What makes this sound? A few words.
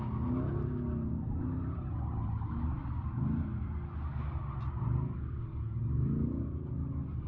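drift truck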